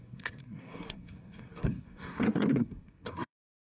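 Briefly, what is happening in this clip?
Close handling noises: a few short rattling, knocking bursts and a couple of sharp clicks.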